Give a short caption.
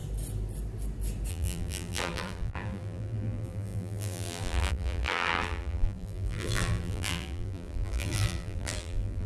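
Kitchen work: a dozen or more sharp knocks and clicks at irregular intervals, over a faint low hum that comes and goes.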